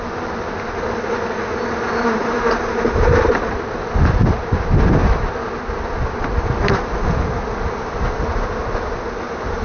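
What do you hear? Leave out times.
Honey bees buzzing around an open hive, a steady hum.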